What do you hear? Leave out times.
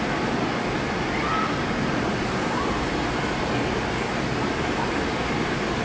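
Steady faint hiss of room tone, with no distinct event.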